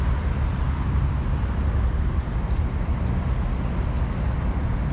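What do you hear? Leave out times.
Steady low rumble of city street traffic, with a few faint ticks.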